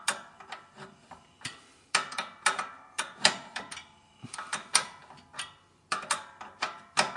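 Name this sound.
ratcheting wrench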